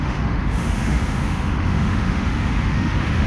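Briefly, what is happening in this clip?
ED4M electric multiple unit pulling away from the platform: a steady low rumble that grows slowly louder.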